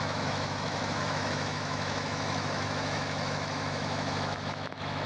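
A steady, loud mechanical drone like an engine running, with a low hum under it. It drops out briefly about five seconds in.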